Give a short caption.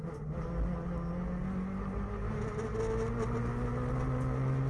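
Rally car engine heard from inside the cabin, revving hard and rising and falling in pitch as the car accelerates, shifts and slows for corners through the gears.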